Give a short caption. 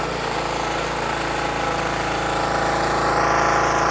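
Gasoline pressure washer's small engine running steadily as it warms up, with the hiss of the wand spraying water into the air.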